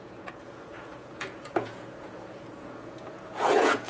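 A few faint taps of cards being handled, then, near the end, a short loud rasping rub from a shrink-wrapped trading-card box as it is handled and its plastic wrap is worked at.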